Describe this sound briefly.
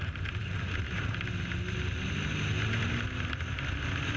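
Dirt-track race truck's engine running hard, heard from its own onboard camera, its pitch climbing and dropping again and again as it accelerates down the straights and lifts for the turns. Under it is a steady rush of wind and road noise.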